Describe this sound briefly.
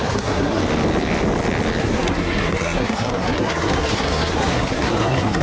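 Heavy wind rush on the microphone of a moving sport motorcycle at steady road speed. The engine hums steadily underneath.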